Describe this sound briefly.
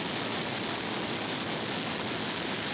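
A steady, even hiss with no distinct knocks, tool sounds or changes.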